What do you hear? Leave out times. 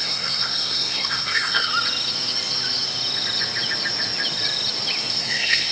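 Forest insects: a steady high-pitched drone with a regular pulsing call above it, and scattered short chirps.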